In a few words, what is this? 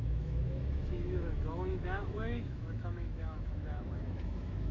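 truck engine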